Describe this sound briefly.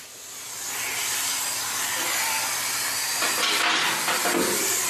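Air ratchet running in repeated bursts with hissing exhaust air, spinning out bolts to remove the intake.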